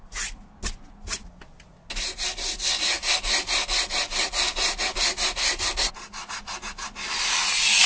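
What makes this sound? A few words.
sandpaper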